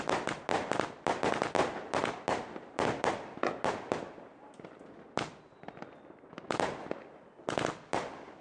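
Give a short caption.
Geisha-Rubro Commander 110-shot compound firework cake firing: a rapid series of sharp shots and aerial bursts, coming in dense runs with a couple of short lulls between sequences.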